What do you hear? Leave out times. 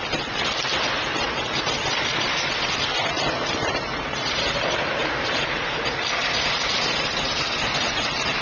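Ice-rink hockey sounds: skate blades scraping the ice in bursts of hiss, with sticks and pucks clacking in many short sharp clicks over a steady background noise.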